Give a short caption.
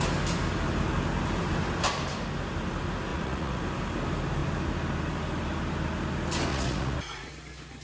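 Tractor-driven straw bedding blower running steadily, its engine and fan blowing chopped straw over the cows' bedding.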